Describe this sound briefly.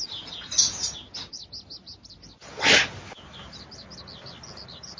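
Small birds chirping rapidly and continuously in high-pitched twitters.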